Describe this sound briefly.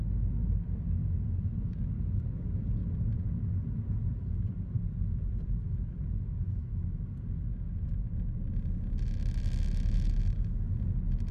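Steady low rumble of a car's engine and tyres heard from inside the cabin while driving.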